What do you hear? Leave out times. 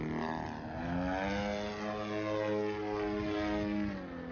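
The GP-123 engine of a Pilot-RC 103-inch Laser aerobatic RC plane running in flight, its propeller drone rising and falling in pitch again and again as the throttle and the plane's distance change through the manoeuvres.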